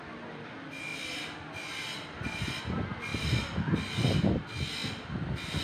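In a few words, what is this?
scraping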